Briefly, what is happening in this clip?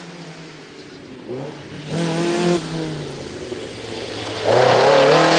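Rally car engines at full throttle as the cars pass one after another, the revs climbing and dropping sharply at each gear change and lift.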